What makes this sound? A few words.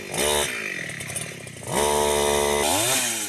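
chainsaw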